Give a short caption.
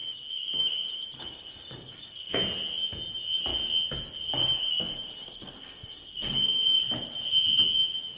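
Hotel fire alarm sounding a steady high-pitched tone in repeated pulses, with footsteps on a stairwell landing under it.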